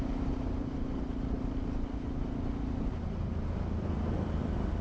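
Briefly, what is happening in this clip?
Yamaha MT-03 660's single-cylinder engine running while riding, buried in heavy wind rush on the microphone.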